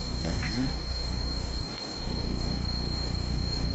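A steady, low, pulsing hum that runs through, with a brief soft murmur of a voice about half a second in.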